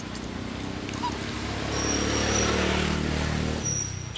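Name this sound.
engine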